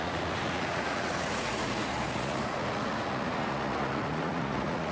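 Steady urban road traffic noise: an even wash of passing vehicle sound with no single event standing out.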